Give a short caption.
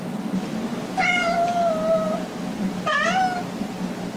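Domestic cat meowing at a closed door, begging to be let out.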